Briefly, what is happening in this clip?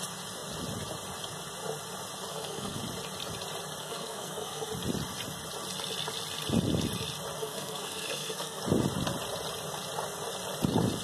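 Kitchen faucet running a steady stream into a stainless steel sink, with irregular thuds and splashes as a small bluegill is rinsed and handled under the water.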